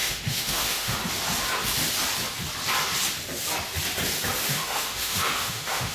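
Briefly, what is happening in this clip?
A Rottweiler sniffing hard in quick, repeated bursts as it works a scent search along the floor and baseboards, with soft footsteps on carpet.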